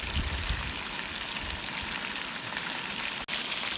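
Fish frying in oil in a frying pan: a steady sizzle with small crackles, cutting out for an instant about three and a half seconds in and coming back a little louder.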